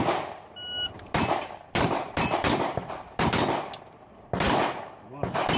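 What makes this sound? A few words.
pistol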